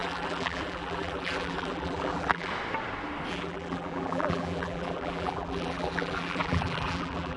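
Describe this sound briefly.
Hockey skate blades scraping and carving on the ice, with sticks and puck clacking and a few sharper knocks against the boards.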